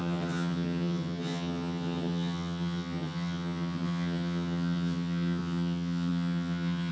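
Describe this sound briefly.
Honda HRU216 commercial lawn mower's four-stroke petrol engine running close by.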